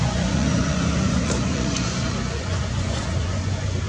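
Low, steady engine hum from a nearby motor vehicle, fading gradually in the second half.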